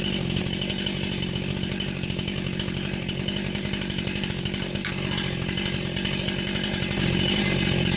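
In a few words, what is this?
chainsaw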